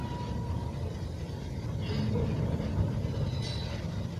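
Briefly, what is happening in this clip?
Double-stack intermodal well cars rolling past: a steady low rumble of wheels on rail.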